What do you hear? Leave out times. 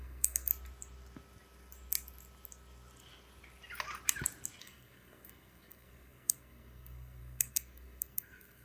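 Male Australian king parrot cracking sunflower seeds in its beak: irregular clusters of sharp clicks and crunches as the husks split.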